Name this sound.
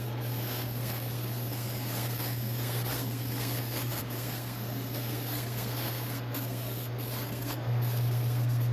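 spray gun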